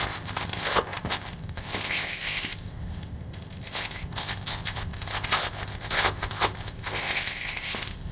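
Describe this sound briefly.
Foil trading-card pack wrapper crinkling and tearing as it is opened by hand and the cards are pulled out.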